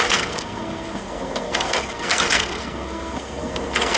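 Office multifunction printer running: a faint steady whir with a few short rustling, clattering bursts from its mechanism, about one every second or so.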